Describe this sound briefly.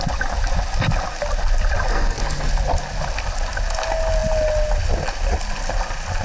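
Underwater sound picked up by a camera on a freedive: muffled water rushing and gurgling against the housing.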